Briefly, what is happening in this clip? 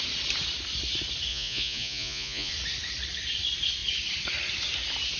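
Steady high-pitched chorus of forest insects such as crickets.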